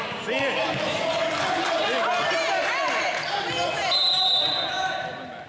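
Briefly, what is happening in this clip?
Basketball game sounds in a gym: a ball bouncing on the hardwood floor while players and spectators call out.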